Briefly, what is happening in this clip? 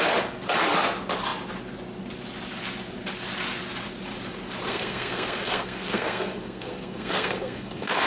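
Kitchen handling sounds as a packed lunch is made: small clicks and clinks of utensils and dishes and the crinkle of wrappers and an insulated lunch bag.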